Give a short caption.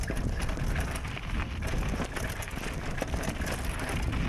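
Mountain bike riding down a dirt and rock trail, heard from the handlebars.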